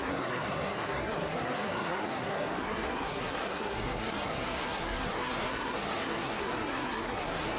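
Surf breaking and washing up a sandy beach: a steady, even rushing hiss of waves.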